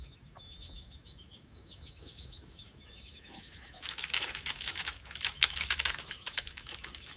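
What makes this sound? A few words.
bear climbing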